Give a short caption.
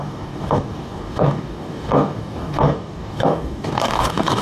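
Kitchen knife chopping shiitake mushrooms on a wooden cutting board.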